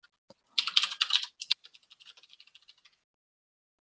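Typing on a computer keyboard: a single keystroke, then a quick run of keystrokes about a second in, trailing off into fainter rapid taps.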